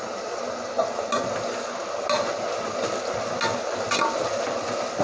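Onions frying in oil in an aluminium pressure cooker, sizzling steadily as they are stirred with a perforated steel ladle. The ladle clinks against the pot a few times.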